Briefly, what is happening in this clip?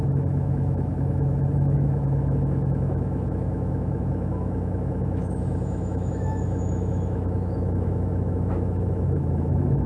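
Mercedes-Benz O530 Citaro city bus from 2005 with a Euro 3 diesel and Voith automatic gearbox, heard from inside the passenger cabin while driving. The engine runs steadily.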